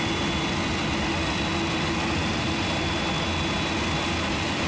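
Steady jet engine noise inside the MD-10-10 cockpit as a General Electric CF6 turbofan accelerates through its start after light-off, starter still engaged, with the other engines and the APU also running. A steady hum and a faint high whine sit under the noise throughout.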